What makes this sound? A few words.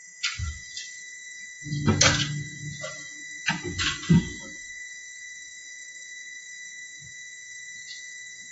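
room tone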